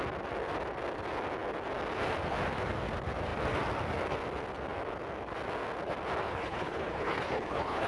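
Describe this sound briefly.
Wind buffeting the microphone over the running noise of a moving vehicle.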